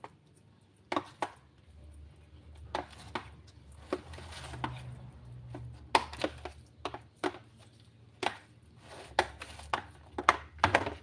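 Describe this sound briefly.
Plastic spatula knocking and scraping against a plastic basin and a metal baking tin, an irregular string of sharp taps, as a grated sweet-potato mixture is scooped into the tin and spread. A low steady hum runs underneath.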